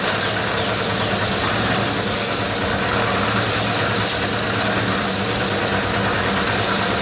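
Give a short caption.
Portable drum concrete mixer's engine running steadily, with occasional clatter over it.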